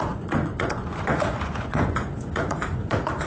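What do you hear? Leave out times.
Table tennis rally.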